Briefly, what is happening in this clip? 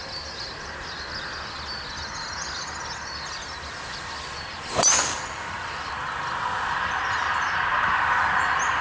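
Golf driver striking a teed ball.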